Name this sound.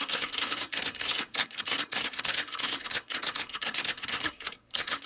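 typewriter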